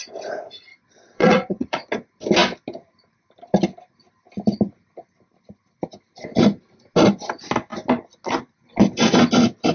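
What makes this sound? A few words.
glass panel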